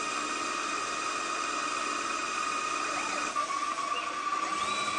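DIY CNC lathe turning a metal test part under flood coolant: the spindle runs with a steady whine over the hiss of the coolant and cutting. The whine's pitch shifts slightly about three and a half seconds in.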